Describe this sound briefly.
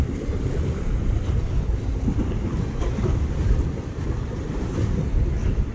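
Wind buffeting the microphone in a steady low rumble, over sea waves washing against concrete tetrapods, with a few faint clicks.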